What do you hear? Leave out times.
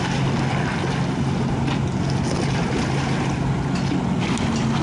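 Steady low drone of a distant bulk carrier's engine, with wind on the microphone and scattered brief splashes of small waves.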